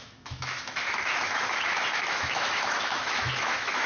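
Audience applauding. The clapping starts up about a second in and then holds steady and dense.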